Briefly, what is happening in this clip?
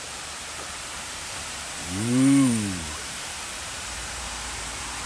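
Steady rush of river water spilling over a low concrete weir, a small waterfall.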